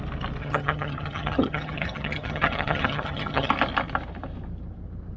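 A quick, irregular run of clicks and knocks from gear being handled at a sailboat's bow, over a low steady hum. The clatter dies away about four and a half seconds in, and the sound fades down.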